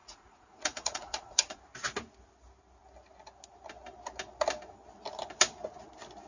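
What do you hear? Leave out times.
Irregular clicks and taps of a small screwdriver turning screws back into the black plastic housing of a Mercedes PSE central-locking pump, with the plastic parts knocking as they are handled.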